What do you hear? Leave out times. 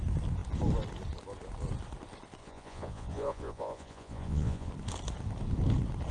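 Footsteps through tall dry grass in an uneven walking rhythm, with the stalks swishing and brushing against the microphone.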